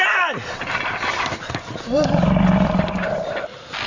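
A short shout, then about two seconds in a loud, steady low roar that holds one pitch for about a second and a half and stops shortly before the end.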